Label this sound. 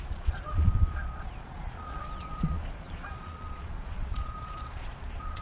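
beeper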